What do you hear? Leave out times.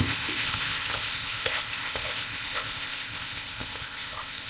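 Slices of pork belly sizzling in a frying pan, with the clicks and scrapes of tongs turning the meat.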